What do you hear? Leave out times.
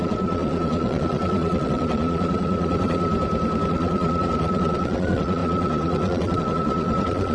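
Baby Lock Flare embroidery machine stitching a quilting design in the hoop: a rapid, even clatter of needle strokes over a steady high whine that briefly rises in pitch now and then.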